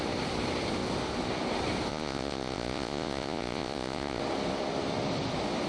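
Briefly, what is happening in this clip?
Sport motorcycle cruising at steady speed on the open road: an even engine drone under a constant rush of wind on the helmet microphone.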